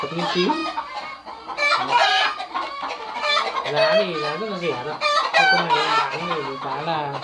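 Chickens clucking loudly in a run of short, repeated calls, with a rooster crowing among them.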